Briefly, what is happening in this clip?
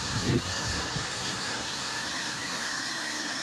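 Flash-flood water rushing steadily in a continuous roar. Gusts of wind buffet the microphone in low bursts.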